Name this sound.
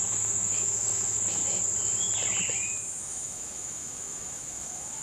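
insects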